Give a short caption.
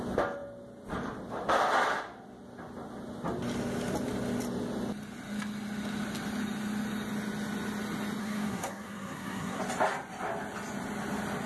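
2003 Sierra T500 hydraulic shear-logger-baler working scrap steel: a steady low hum from the machine runs throughout, broken by irregular loud clanks and cracks as the metal is pressed and sheared.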